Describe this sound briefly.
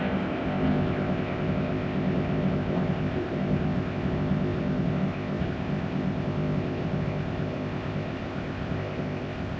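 Electric fan running steadily: an even rush of air over a low motor hum.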